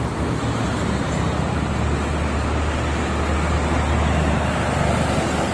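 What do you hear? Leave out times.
Heavy motorway traffic, mostly trucks and buses, passing steadily: a constant roar of tyres and engines.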